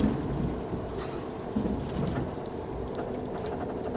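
Steady low rumble of a bus on the move, engine and road noise heard from inside the cabin, with a couple of brief louder bumps.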